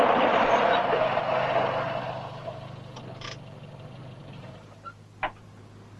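A running engine fading out over about three seconds, followed by a few faint clicks.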